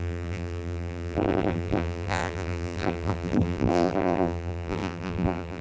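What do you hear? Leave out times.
Light clicks and taps of a tablet being handled in its clamp mount as it is switched on.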